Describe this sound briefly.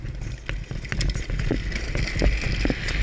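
Drift trike rolling and sliding downhill on asphalt.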